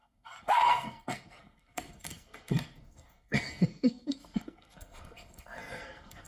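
Two small dogs play-fighting: one loud bark about half a second in, then a string of shorter barks and yips with scuffling in the bedding as they wrestle.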